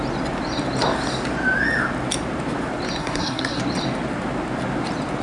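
Birds chirping in the background: a few short chirps and one arched whistled call, over a steady low background hiss, with a couple of light clicks.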